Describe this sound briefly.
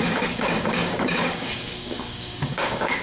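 A long screwdriver prying the rear shaft seal out of a Delco 42MT starter's lever housing.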